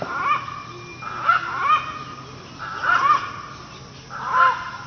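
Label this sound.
bird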